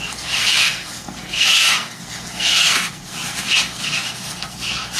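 Freshly mixed epoxy resin and hardener being stirred in a mixing container, the stirrer scraping the sides and bottom with a soft scrape about once a second. The stirring is slow, to mix the batch without whipping in air bubbles.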